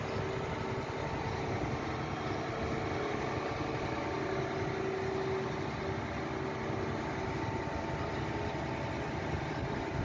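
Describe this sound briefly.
Transit mixer truck's diesel engine idling steadily, a low hum with a few steady tones over it.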